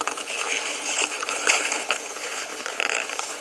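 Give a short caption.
Newborn Norwegian Forest kittens nursing against their mother: faint, soft suckling clicks and fur rustling close to the microphone.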